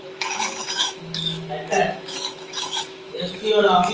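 Steel spoon stirring and scraping a dry, coarse crumble of ground chana dal in ghee around a stainless steel kadai, with irregular scrapes and clinks against the pan. The strokes are loudest near the end.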